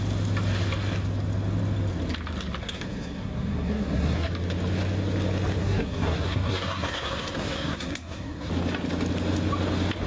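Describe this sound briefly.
Vintage dump truck's engine running at a steady low drone while gravel pours and spreads from its raised bed with a continuous gritty crunching hiss.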